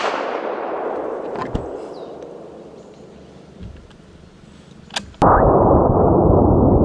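The crack of a .308 Winchester rifle shot rolling away in echo, fading over about three seconds. About five seconds in, a sudden loud, muffled rush of noise starts and holds.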